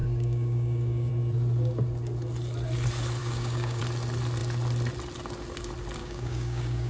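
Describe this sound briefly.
Kimchi fried rice sizzling in a frying pan.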